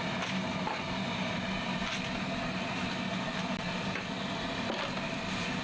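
Large pot of water at a rolling boil with a steady rumbling hum, as fresh yellow egg noodles are swished through it by hand.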